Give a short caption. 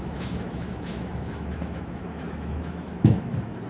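Aluminium foil crinkling and rustling under hands as ghee is spread over it and a dough ball is set down on it.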